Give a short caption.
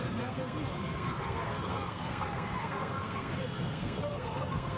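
Many motorcycle engines running together in a steady low drone, with horns tooting now and then.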